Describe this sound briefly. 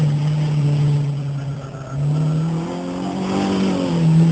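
Alfa Romeo Giulia Super's newly rebuilt four-cylinder twin-cam racing engine, heard from inside the cabin, revving up and dropping back over and over with gear changes.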